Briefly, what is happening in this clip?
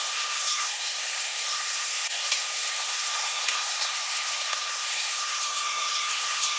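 Steady whirring machine noise with a thin high whine that fades in and out, under scattered light clicks and knocks of metal fittings being handled.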